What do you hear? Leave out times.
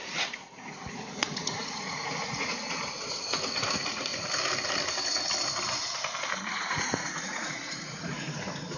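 Small model industrial switcher locomotive running along the track: a steady mechanical whirr and rattle from its motor and wheels on the rails, with a few sharp clicks.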